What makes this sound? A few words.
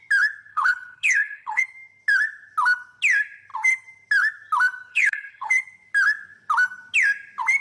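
bulbul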